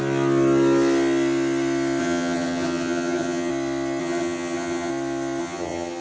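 A Tesla's electric brake hydraulic pump running steadily with a loud, even hum-whine, driven by the service-mode bleed routine to push brake fluid out through the open caliper bleeder.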